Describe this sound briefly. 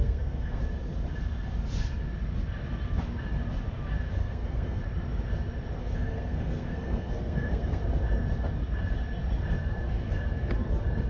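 Running noise of a moving Chinese-built passenger train coach: a steady low rumble with scattered sharp clicks and knocks.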